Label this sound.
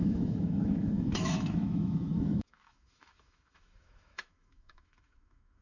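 furnace burner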